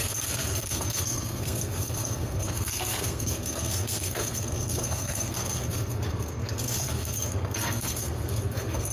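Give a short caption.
Kittens scampering and pouncing on a hard floor while chasing a feather teaser: many light, irregular taps and scuffs of small paws.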